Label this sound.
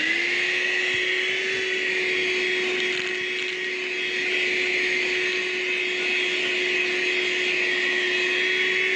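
car vacuum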